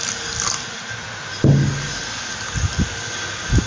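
Plastic spoon stirring a watery flour batter in a glass bowl, a wet mixing sound. A sharp thump comes about one and a half seconds in, and a few softer knocks follow near the end.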